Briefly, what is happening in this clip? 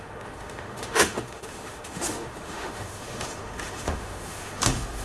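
A large cardboard box being opened by hand: cardboard rubbing and a few scrapes and knocks as the lid and flaps are lifted.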